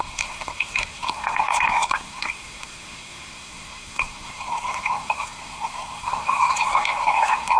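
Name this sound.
underwater bubbles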